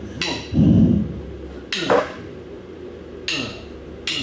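Drum kit struck a few times, single hits with ringing cymbal overtones, irregularly spaced about a second apart.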